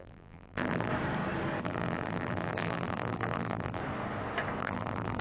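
A steady outdoor background noise, like street traffic, with faint voices in it. It cuts in sharply about a second in and stops abruptly at the end, as at an edit.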